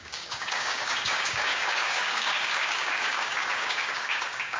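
Conference audience applauding, building up over the first second and dying away near the end.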